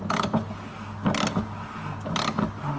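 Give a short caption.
Diesel fuel filter bowl on a Ford Transit Tourneo Custom being screwed back up onto its housing, tight on its thread.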